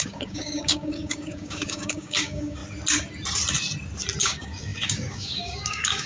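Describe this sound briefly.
A person chewing puri, the fried flatbread, with egg masala gravy, close to the microphone: irregular wet smacking and crisp clicking mouth sounds.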